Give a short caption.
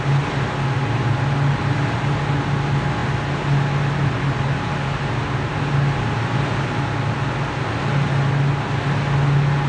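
Steady hiss of background noise with a low hum and a faint, thin, steady whine, unchanging and with no distinct events.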